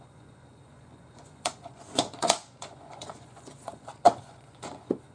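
Fiskars wire-guided paper trimmer trimming cardstock: scattered sharp clicks and light taps, the loudest about four seconds in.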